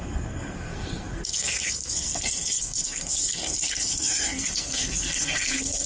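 Water from a garden hose splashing onto an alloy wheel and the paving around it as the wheel is rinsed off. The splashing starts suddenly about a second in and cuts off just before the end.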